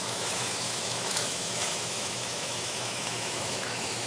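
Oyster mushrooms sizzling with a steady hiss in a cast iron pan cooked without oil, as the added water steams off. A couple of faint ticks are heard in the middle.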